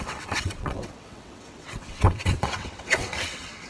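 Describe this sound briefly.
Hardcover book being handled as its paper dust jacket is slipped off.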